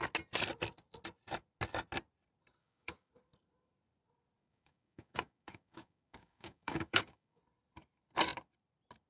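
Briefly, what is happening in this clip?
Handling noise: rubbing, scraping and clicking against the recording device's microphone in irregular bursts.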